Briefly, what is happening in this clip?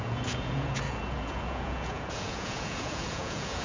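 Steady background noise like distant road traffic.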